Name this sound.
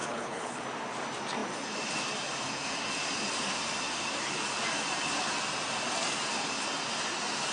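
engine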